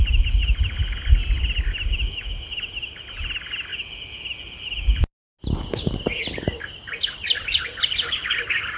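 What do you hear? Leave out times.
Crickets trilling steadily with birds chirping and calling over them.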